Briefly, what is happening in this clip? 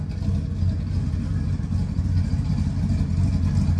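1957 Chevrolet panel truck's 383 V8 with side exhaust pipes, revved in a string of about ten quick blips, each rising and falling back.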